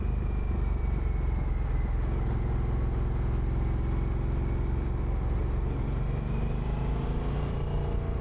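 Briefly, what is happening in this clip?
Harley-Davidson Sportster V-twin engine running while the motorcycle is ridden, its pitch rising and falling several times as the rider speeds up and eases off.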